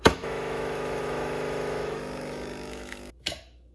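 A button click, then a Nespresso capsule coffee machine's pump buzzing steadily for about three seconds as it brews, weakening a little before it cuts off, followed by another click.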